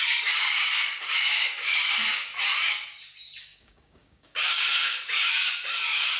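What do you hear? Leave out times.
White cockatoo screeching.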